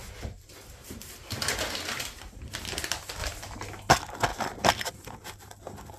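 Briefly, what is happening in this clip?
Handling noise.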